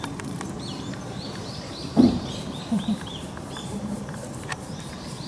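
A small bird chirping in a quick repeated series, about three short calls a second. One brief, louder low sound comes about two seconds in, with a few fainter low sounds after.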